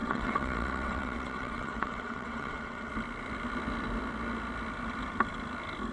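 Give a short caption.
Yamaha Ténéré adventure motorcycle's engine running under way on an off-road track.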